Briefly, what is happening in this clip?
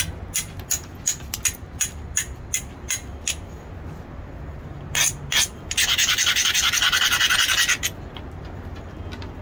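Flat copper bar drawn down across the edge of a chert biface preform to bevel it.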